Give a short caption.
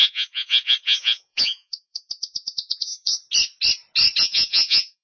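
Long-tailed shrike (pentet) singing.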